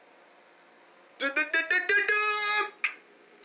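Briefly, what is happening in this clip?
A high human voice making wordless squeals and cries.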